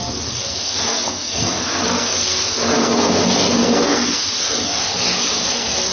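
A car-wash sprayer hissing steadily against a car's bodywork, louder and fuller for a second or so about two and a half seconds in.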